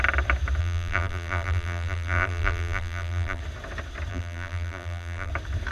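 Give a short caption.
Suzuki SJ413's 1.3-litre four-cylinder engine rumbling at low revs as the jeep crawls over rocks in low range.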